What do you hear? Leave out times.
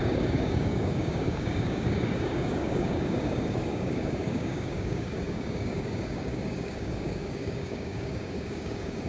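Boeing 747-400 freighter's four turbofan engines running as the jet moves on the ground.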